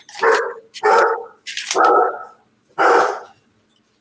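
A dog barking four times, about a second apart.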